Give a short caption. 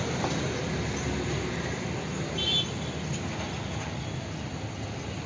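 Steady rumble of engines and traffic at a roadside work site.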